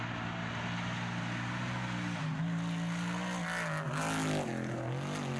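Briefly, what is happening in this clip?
Off-road race buggy and trophy-truck engines revving hard as they pass, their pitch climbing and dropping over and over.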